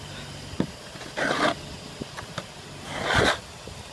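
Snow shovel scraping snow off the pavement in two short strokes about two seconds apart, with a sharp knock just under a second in.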